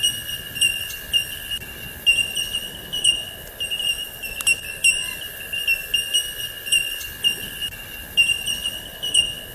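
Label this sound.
insect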